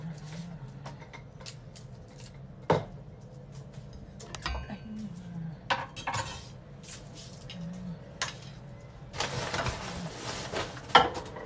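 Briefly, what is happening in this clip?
Kitchen handling: scattered clicks and knocks of dishes and utensils on the counter.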